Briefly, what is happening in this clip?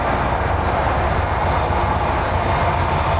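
CSX freight train approaching a grade crossing: a steady, loud rumble.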